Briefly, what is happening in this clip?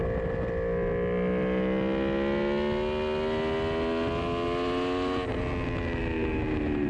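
A four-cylinder naked sport motorcycle's engine at full race pace.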